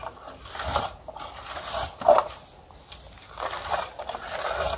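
Plastic berry-picking rake combing through blueberry bushes: faint, irregular scraping and leaf rustling in a few strokes, the loudest about two seconds in.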